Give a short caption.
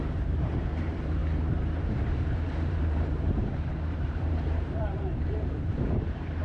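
Wind on the microphone aboard a sailboat under way, with water noise and a steady low hum.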